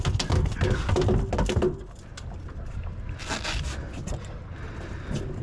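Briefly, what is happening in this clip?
A freshly landed little tunny thrashing on the boat's deck.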